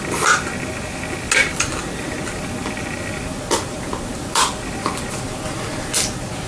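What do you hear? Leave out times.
A loose-powder cosmetic jar being handled and opened: scattered light clicks and taps, about half a dozen.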